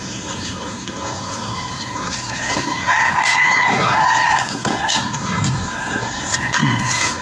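A rooster crows once, a loud held call about two and a half seconds in, among scattered shorter clucks and chirps. A few sharp clicks and knocks come in the second half.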